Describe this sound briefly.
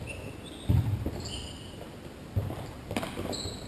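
A futsal ball being kicked and struck on an indoor court: several separate thuds, with short high squeaks of players' trainers on the floor in between, heard faintly from high in a sports hall.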